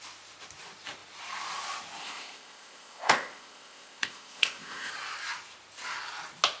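Gakken New Block plastic building blocks clicking and sliding against each other as a hand pulls a bar of the block-built toy out and pushes it back in. There are several sharp clicks, the loudest about a third of the way in, with rustling slides between them.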